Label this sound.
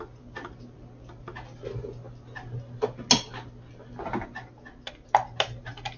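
clicks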